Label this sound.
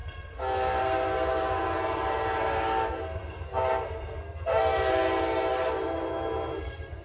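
train horn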